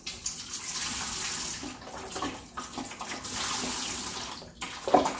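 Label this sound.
liquid pouring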